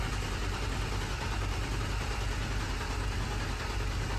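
Ford 302 V8 cranking over steadily on its starter motor without firing, spun to build oil pressure and check a newly plumbed oil pressure gauge line.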